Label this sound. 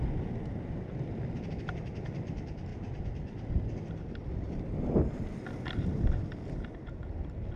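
inline skates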